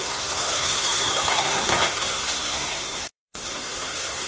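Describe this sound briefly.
OO gauge model steam tank locomotive, a Sonic Models LNER A5, running on the layout track.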